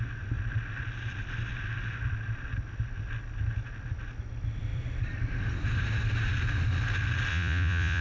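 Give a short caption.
Wind rushing over the camera microphone during a paraglider flight: a steady low buffeting.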